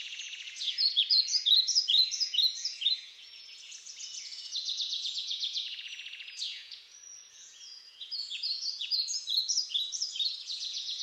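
Birds singing: rapid high trills mixed with runs of quick, downward-sliding chirps, loudest about a second in and again about eight seconds in.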